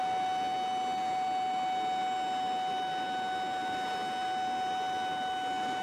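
Dam release warning siren holding one steady pitch, over the rushing of water pouring from the gates of a concrete arch dam.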